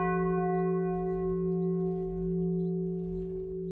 Rue du 13 Août, Tourouvre au Perche, France - Tourouvre au Perche - Église St-Aubin
Tourouvre au Perche (Orne)
Église St-Aubin
Volée cloche 3